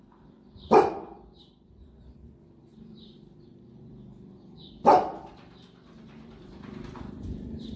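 Boerboel dog barking: two loud single barks about four seconds apart, then a low steady rumbling that builds near the end.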